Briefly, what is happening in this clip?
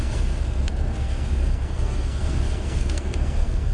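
Steady low rumble of a car's engine and tyres heard from inside the cabin while driving on a snow-covered road.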